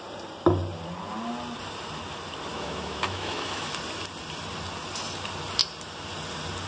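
Potato bondas deep-frying in hot oil in an aluminium kadai, a steady sizzle. A sharp knock comes about half a second in, and a few lighter clicks follow as a slotted metal spatula stirs them in the pan.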